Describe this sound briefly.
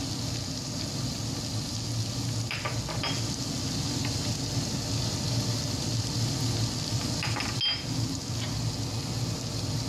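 Sliced carrots, onion and bell peppers sizzling as they are stir-fried in a frying pan, with the spatula scraping through them and knocking against the pan a few times.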